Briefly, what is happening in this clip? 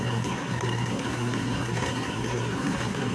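Water-filled plastic spinning top spinning on a tile floor: a low hum that pulses at a steady slow rate, with fine ticking and pattering of its tip on the tile.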